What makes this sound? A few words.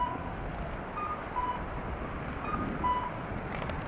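crossing signal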